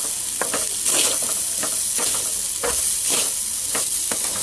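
Metal spatula scraping and turning flattened rice (poha) in a metal kadai over a steady frying sizzle, with scraping strokes about twice a second.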